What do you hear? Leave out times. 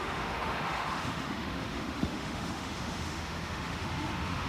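Siemens VAL 208 rubber-tyred metro train running at a distance, a steady low rumble.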